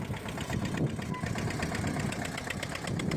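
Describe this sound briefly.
Eicher 242 tractor's diesel engine running steadily as the tractor drives.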